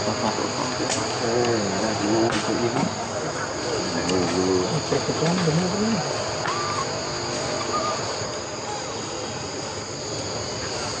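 Steady, high-pitched chorus of insects, with two sharp clicks standing out about two and a half and six and a half seconds in.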